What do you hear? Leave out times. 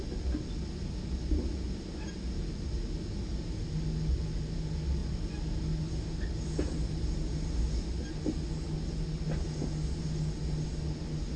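Interior rumble of a Virginia Railway Express commuter train under way, heard from the upper deck of a Gallery IV bilevel trailer car.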